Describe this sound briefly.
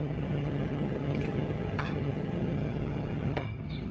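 Cooking utensils knocking and scraping against a frying pan as food is scooped from it into a bowl: a handful of sharp clinks and knocks at irregular moments. A steady low hum runs underneath.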